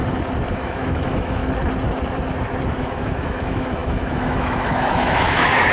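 Wind buffeting the microphone and tyre noise while riding a bicycle along a road, with a steady low hum underneath. About five seconds in, a car passes, rising in the mix.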